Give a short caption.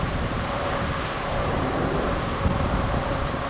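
Gusty wind buffeting the microphone over the steady rush of the sea along a cruise ship's hull, with a faint steady hum underneath.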